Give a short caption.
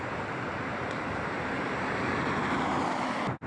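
Road traffic.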